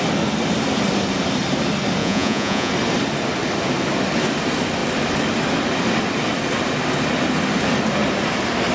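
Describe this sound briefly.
Passenger train coaches rolling past at low speed: a steady rumble of wheels and running gear on the track.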